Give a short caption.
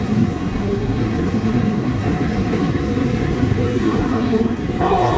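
Passenger coaches of a passing diesel-hauled train rolling slowly by on the next track, the wheels rumbling and clacking over the rail joints.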